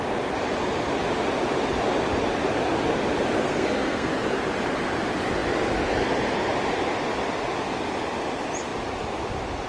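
Steady rushing noise of surf and wind, with no distinct events.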